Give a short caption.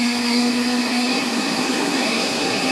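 Bosch Universal Plus kitchen machine's motor running steadily with a whine, driving the meat grinder's auger to push pasta dough out through a spaghetti die.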